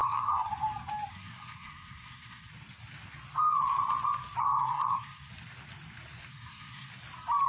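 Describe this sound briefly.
Zebra dove (perkutut) singing: a string of short phrases of quick, rattling coos on one pitch, some stepping down in pitch at their end.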